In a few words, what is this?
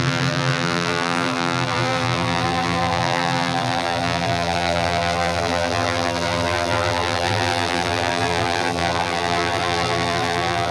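tractor engine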